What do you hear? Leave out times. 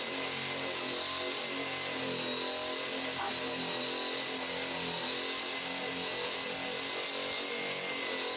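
Eastwood Contour SCT electric surface conditioning sander running steadily with a high whine, its abrasive drum grinding old paint off a car's sheet-metal body panel.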